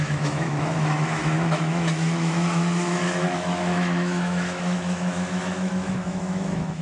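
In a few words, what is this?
race car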